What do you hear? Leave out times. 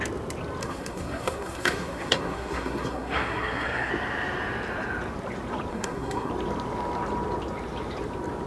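Steady river water and wind noise around a small boat while a big fish is played on a rod, with faint voices now and then and scattered light clicks.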